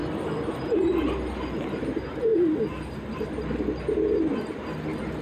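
Domestic pigeons cooing, three low coos about a second and a half apart.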